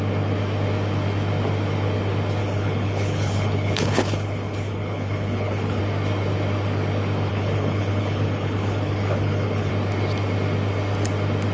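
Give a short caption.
A steady low machine hum.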